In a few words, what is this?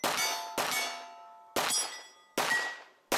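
gunshot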